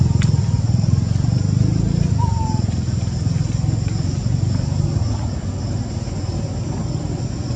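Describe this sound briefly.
Steady high-pitched shrilling of insects in the forest, two even tones held without a break over a low rumble.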